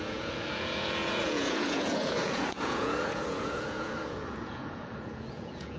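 Losi Baja Rey RC trophy truck running at speed past the microphone and away, its ESS One Plus sound module playing an engine sound that revs up and down with the throttle over the noise of tyres on gravel. It grows loudest about one and a half to two and a half seconds in, with one sharp click, then fades as the truck moves off.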